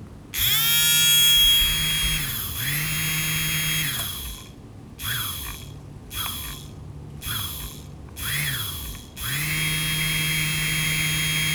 Sound effects > Objects / House appliances
Milk frother run. Several ons and offs. Then froths milk.
milk, latte, frother, appliance, froth, whir, coffee